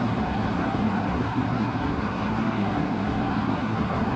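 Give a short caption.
Steady in-flight cockpit noise of an F-16 fighter jet: engine and rushing air heard inside the canopy, a constant drone with a strong low hum and a fainter higher tone.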